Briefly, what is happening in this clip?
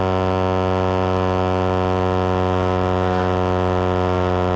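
Suzuki GSX-R150's single-cylinder engine running hard at high revs on a top-speed run, a steady drone whose pitch creeps slowly upward as the bike gains speed.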